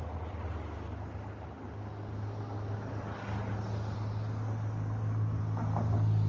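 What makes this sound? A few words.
vehicle engine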